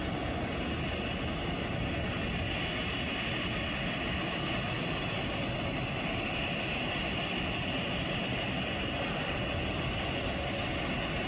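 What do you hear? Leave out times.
Steady jet whine and rumble from a Boeing 767-300ER airliner on the apron.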